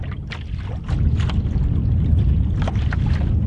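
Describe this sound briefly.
Wind buffeting the microphone while small, close-set wind waves slap against the hull of a wooden canoe being paddled across choppy water.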